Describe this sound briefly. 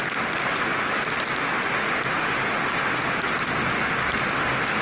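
Steady background hiss.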